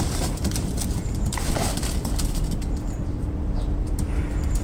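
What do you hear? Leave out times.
A rooster and a peacock fighting, their wings beating in loud flurries.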